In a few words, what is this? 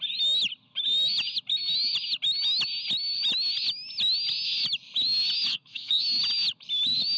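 bald eagle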